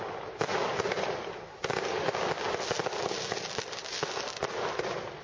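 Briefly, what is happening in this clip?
Fireworks display firing: rapid, nearly continuous pops and crackling as many shots launch and burst in quick succession.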